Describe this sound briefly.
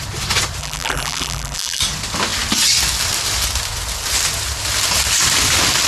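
Clear plastic stretch wrap crackling and rustling in irregular bursts as it is torn and pulled off a large machine by hand.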